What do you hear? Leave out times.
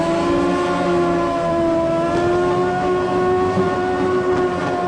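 Superbike engine held at high revs during a rear-tyre burnout, giving a steady high-pitched note that creeps up slightly in pitch.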